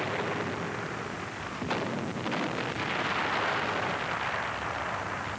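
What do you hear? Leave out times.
Battle noise on an old wartime film soundtrack: long rumbling explosions, with a couple of sharp cracks and two falling whistles.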